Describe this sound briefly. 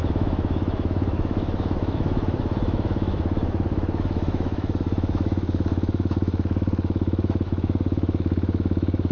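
KTM RC 390's single-cylinder engine running through a full Akrapovic exhaust system while riding.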